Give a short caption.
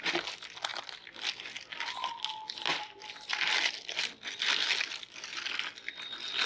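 Clear plastic bag crinkling and rustling in irregular bursts as it is handled and opened over a plate.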